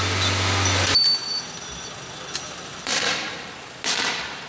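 A hand-held firework hissing, with a steady low hum and one sharp crack, cutting off about half a second in. Then two sharp explosive bangs about a second apart, each trailing off in a long echo.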